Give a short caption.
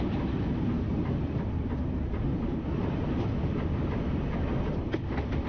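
Metre-gauge narrow-gauge train running along the track: a steady rumble of wheels on rail, with occasional clicks from the wheels passing over rail joints.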